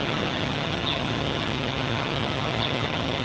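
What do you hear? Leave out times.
Steady background noise with a low hum, and about five faint, light metallic clicks spread out as a steel engine valve is handled against a tractor diesel cylinder head.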